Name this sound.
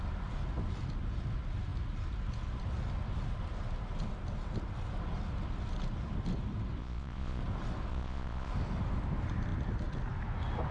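traffic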